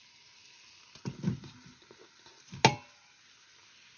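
Chopped cooked chicken being tipped into a stainless-steel Instant Pot inner pot onto cooked spaghetti: soft thumps about a second in, then a single sharp clink that rings briefly, close to three seconds in, over a faint steady hiss.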